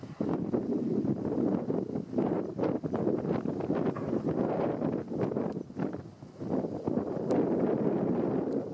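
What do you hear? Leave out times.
Wind buffeting the microphone.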